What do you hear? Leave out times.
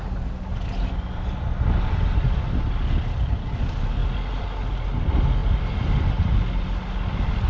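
Large farm harvest machinery running under load.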